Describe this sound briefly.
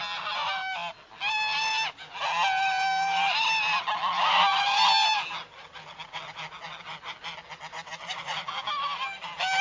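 Domestic geese honking: a run of loud, nasal honks.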